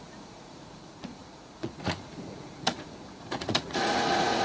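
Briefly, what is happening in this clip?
Epson WorkForce WF-2750 inkjet printer's mechanism running.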